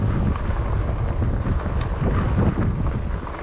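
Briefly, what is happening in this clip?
Wind buffeting an action camera's microphone on a moving e-bike.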